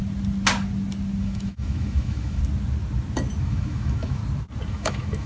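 Three faint, sharp metallic clicks as the interchangeable barrel of a Sako Quad Range rifle is handled and set into the stock, the sharpest under a second in. A low steady hum sits under the first couple of seconds and then stops.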